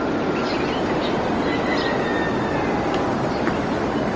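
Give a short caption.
Small birds chirping, with scattered short chirps and a few brief whistled notes, faint over a steady background hiss of open farmland.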